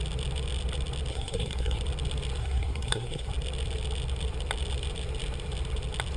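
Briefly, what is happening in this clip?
Cabin cruiser's engine running at low speed, a steady low drone with scattered light ticks and rattles.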